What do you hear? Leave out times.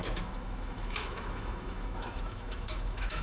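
Scattered light metallic clicks and taps, a dozen or so at irregular intervals, as a wave-type steel brake disc and its wheel hub are handled and fitted together by hand.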